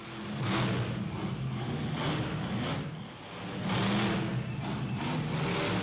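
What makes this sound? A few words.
monster truck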